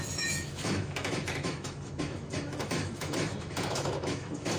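Loose metal and cargo rattling and knocking in the back of a moving van over the steady rumble of the engine and road, with a short squeak about half a second in.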